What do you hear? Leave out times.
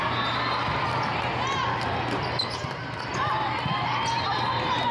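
Volleyball being played in a large hall: the ball struck in rallies, with players and spectators talking and calling out throughout.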